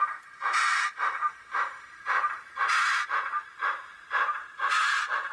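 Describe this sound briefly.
Steam exhaust chuffs from the DCC sound decoder fitted in a Hornby OO-gauge Peckett W4 0-4-0ST saddle-tank model as it hauls a rake of wagons.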